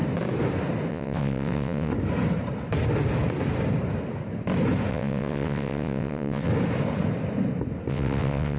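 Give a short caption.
Aerial fireworks shells bursting overhead in rapid succession, one sharp report close on another in a dense, continuous barrage.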